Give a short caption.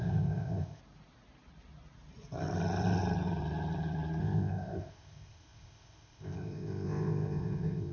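A Rottweiler making long, low humming grumbles while it is stroked.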